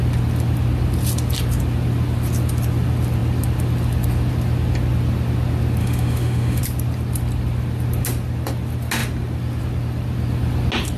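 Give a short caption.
A steady low hum, with a few light clicks and knocks as a metal carburetor base, its passages packed with sealant, is turned over in gloved hands.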